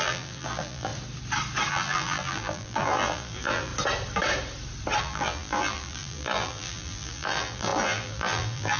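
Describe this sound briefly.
Rice frying in a pan on a portable gas stove, sizzling steadily.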